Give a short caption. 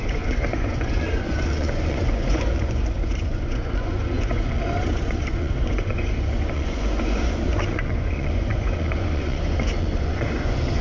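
Steady low rumble of wind buffeting the microphone of a camera on a moving bicycle, mixed with the noise of street traffic: jeepneys, motorcycles and cars. It holds level throughout, with a few faint clicks and short high chirps over it.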